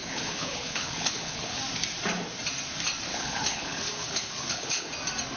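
Clams and an okonomiyaki pancake frying on a flat steel teppan griddle: a steady sizzle, with sharp clicks and scrapes of a metal spatula on the griddle.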